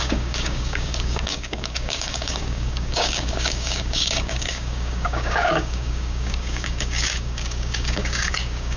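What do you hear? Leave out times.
A trading card pack being handled and opened: its wrapper crinkles and tears, and the cards click and rustle as they are slid and tapped, in a string of short, irregular sounds.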